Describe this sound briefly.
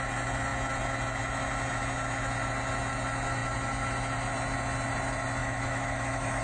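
Handheld craft heat embossing tool (heat gun) running, a steady whirring blow of its fan and heater, held over paper to melt white embossing powder into a raised image.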